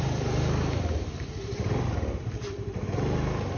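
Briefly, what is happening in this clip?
Honda scooter's small single-cylinder engine running just after starting, revved up and eased off several times as it is ridden slowly over the threshold.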